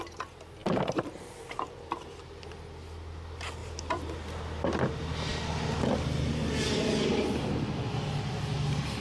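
A few sharp clicks and knocks as a metal acetone can and its cap are handled, the loudest about half a second in. From about halfway a steady rubbing hiss follows as an acetone-wetted rag wipes the camper's side wall, with a low hum under it.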